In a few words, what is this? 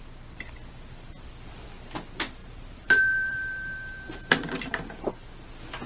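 bell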